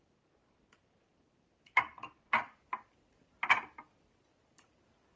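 Glass serving bowls knocking and clinking against each other and the tabletop: three quick clusters of sharp clacks over about two seconds, with a few faint ticks either side.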